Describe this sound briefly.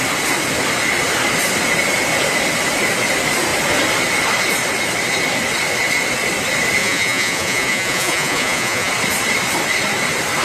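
Staban T05 tray packer with servo grouper running on a bottling line: conveyors and grouping mechanism moving glass bottles, a steady loud mechanical noise with a constant high whine and faint scattered clicks.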